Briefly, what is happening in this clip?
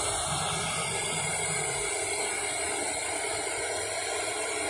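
CNC router's high-speed spindle running with its bit cutting into a wooden board.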